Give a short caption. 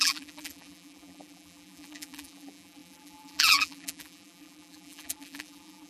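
Scattered metallic clicks and clinks of a socket wrench and small steel parts as the oil squirters are unbolted from a bare BMW M54 engine block. There are about eight sharp clicks.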